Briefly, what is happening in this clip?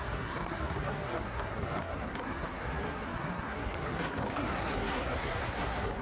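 Steady rumbling wind and road noise from a vehicle driving at speed, the airflow buffeting the microphone.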